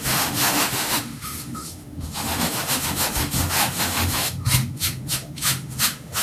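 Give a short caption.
A paintbrush scrubbing diluted fabric paint into a terry-cloth hand towel: quick back-and-forth strokes of the bristles rubbing on the fabric, in runs broken by a few short pauses.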